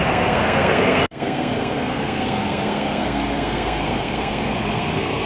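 Steady machine-like noise, like a running fan or motor, with a faint steady hum under it. It cuts out abruptly for a moment about a second in, then resumes.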